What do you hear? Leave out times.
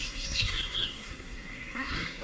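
Birds singing and chirping in short rising, warbling phrases, several times over. A few faint taps of a knife on a chopping board as tomatoes are cut.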